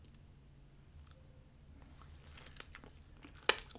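Lipstick being applied to the lips close to the microphone: faint rubbing and small mouth sounds, with one sharp click near the end.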